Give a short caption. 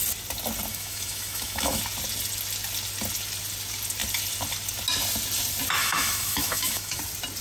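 Diced onion and vegetables sizzling in hot oil in a frying pan while chopsticks stir them.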